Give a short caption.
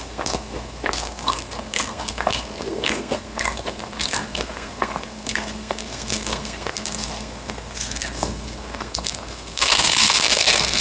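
Close-miked eating of flaky egg tarts: biting and chewing with many fine pastry crackles and wet mouth clicks.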